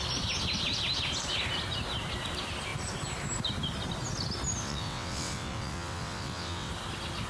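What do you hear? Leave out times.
Small songbirds singing, with repeated high trills and chirping phrases coming and going, over a steady low rumble of wind on the microphone.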